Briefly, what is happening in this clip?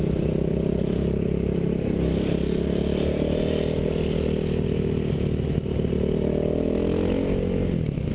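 Dirt bike engine running at riding speed, heard close up from the rider's helmet. Its pitch dips and climbs back a few times as the throttle is eased and reopened.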